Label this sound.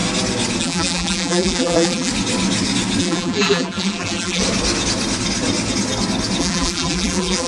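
stone scraping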